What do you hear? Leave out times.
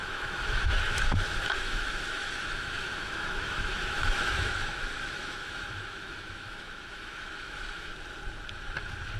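Whitewater rapid rushing around a kayak, heard from on board, with scattered knocks and splashes of paddle strokes.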